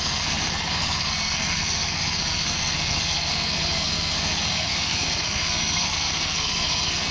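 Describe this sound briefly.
Homemade engine-driven circular saw ripping a coconut palm log: a steady engine drone under the high hiss of the blade cutting, the cutting noise changing in tone a few times as the log is fed through.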